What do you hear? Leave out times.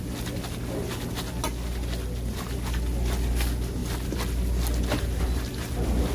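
Cold noodles and red chili sauce being mixed by a gloved hand in a stainless steel bowl: a continuous wet rustling with scattered small clicks and a couple of sharper clicks, over a steady low hum.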